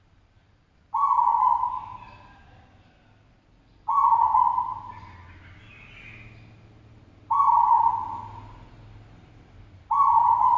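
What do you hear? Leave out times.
Zebra dove (perkutut) cooing.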